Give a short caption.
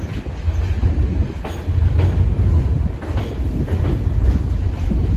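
New York City subway train running on the tracks.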